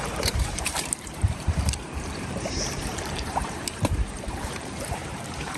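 Sea water sloshing and lapping around a landing net held in the rocky shallows, with a cluster of knocks, taps and splashes in the first two seconds and another at about four seconds as the net is worked in the water.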